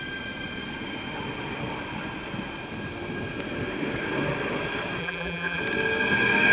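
NS Sprinter electric multiple unit running past along the platform: a whine of several steady high tones over the rumble of the wheels, growing louder as the last carriage goes by near the end.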